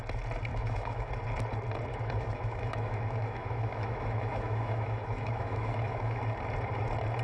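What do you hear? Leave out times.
Bicycle riding noise picked up by a handlebar-mounted GoPro Hero 4: a steady low rumble from the tyres on wet pavement and the camera mount vibrating.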